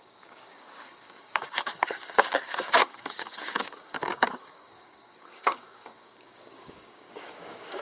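Plastic packaging being pulled and torn open by gloved hands: a run of sharp crinkles and crackles for a few seconds in the middle, then one more a little later, over a faint steady insect hum.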